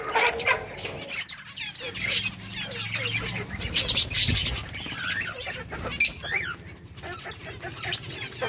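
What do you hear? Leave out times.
A flock of budgerigars chirping and chattering in many short calls, with clicks and rustles as they peck at leafy greens.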